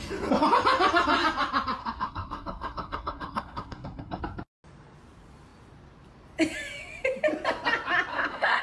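A person laughing hard in a long run of quick, rapid pulses that slowly fades and then cuts off suddenly about four and a half seconds in. About two seconds later a second wavering, voice-like sound with sliding pitch starts.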